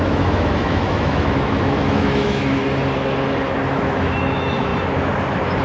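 Road traffic noise: vehicles running past, with a steadier engine hum from a vehicle close by for a few seconds from about one and a half seconds in.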